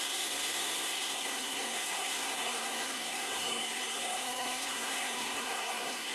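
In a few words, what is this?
blender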